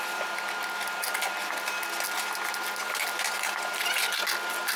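Hands handling small rubber O-rings, a plastic cup and a packet: scattered light clicks and rustles over a faint steady hum.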